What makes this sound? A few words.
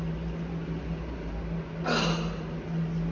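barbell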